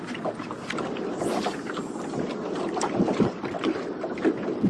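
Small waves lapping against the hull of a bass boat, with wind on the microphone and scattered light knocks and clicks.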